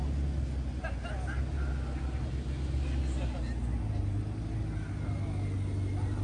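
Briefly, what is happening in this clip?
Supercar V8 engines running at low speed among a crowd.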